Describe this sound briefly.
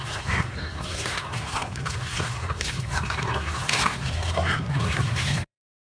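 Water splashing and sloshing in a plastic tub as a dog sitting in it moves about, in quick irregular splashes.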